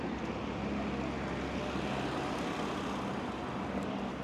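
City street traffic, with a motor vehicle's engine running steadily close by as a low hum over road noise.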